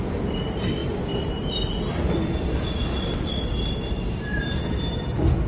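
New York City subway train in the station: a steady low rumble, with thin high-pitched wheel squeals from about half a second in until near the end.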